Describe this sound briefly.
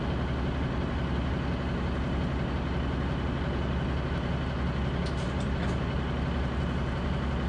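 Mitsubishi Fuso Aerostar city bus's diesel engine idling steadily, heard from inside the bus.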